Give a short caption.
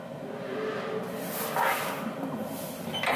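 A few faint knocks.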